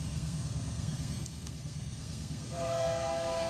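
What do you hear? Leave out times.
Approaching Union Pacific diesel freight train, its low rumble growing steadily louder.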